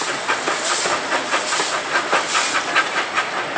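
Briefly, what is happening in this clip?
Small steam tank locomotive working a train past: loud, regular exhaust beats over a steady hiss of steam.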